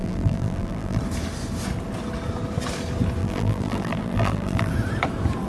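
Uneven low rumbling noise, like wind buffeting the microphone, with a faint steady hum over it and two sharp clicks about four and a half seconds in.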